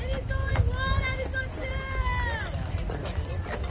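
High-pitched voices shouting in long, drawn-out calls, with wind rumbling on the microphone; the shouting stops about two and a half seconds in.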